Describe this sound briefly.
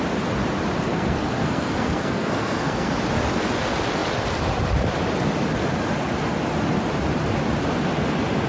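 Steady rushing wash of ocean surf breaking along the beach.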